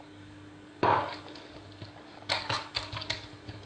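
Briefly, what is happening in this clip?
Kitchen handling sounds while shaping msemen dough.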